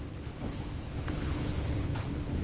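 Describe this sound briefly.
Steady background hiss and low rumble of the recording, with a faint hum, swelling gradually louder, and a few faint ticks.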